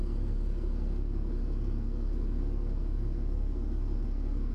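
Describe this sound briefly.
Cummins ISL straight-six diesel engine of a 2006 Orion VII bus running steadily and loudly.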